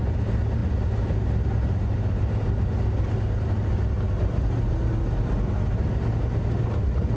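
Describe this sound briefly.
Open 4x4 safari game-viewing vehicle driving along a sandy dirt track: a steady, unbroken low engine drone with road noise.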